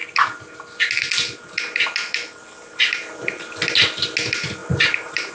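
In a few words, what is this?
kitten paws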